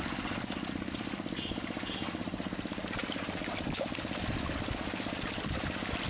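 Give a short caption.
River water lapping and splashing against a mud-and-grass bank, with a steady low drone running underneath.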